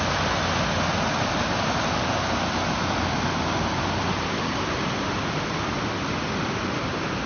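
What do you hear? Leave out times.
Muddy floodwater rushing steadily in a swollen creek.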